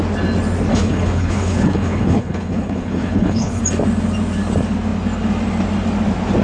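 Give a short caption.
Stainless-steel passenger coaches rolling slowly past, their wheels clicking and knocking irregularly over the rail joints. Short high wheel squeals come in now and then, over a steady low hum.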